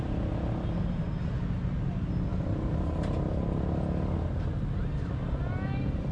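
Steady rumble of road traffic, cars going by without a break.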